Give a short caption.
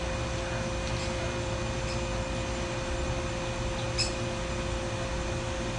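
Rubber bands being stretched around a watermelon and snapping onto the rind.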